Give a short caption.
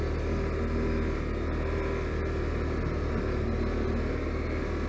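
Can-Am Outlander 570 ATV's Rotax V-twin engine running steadily under way.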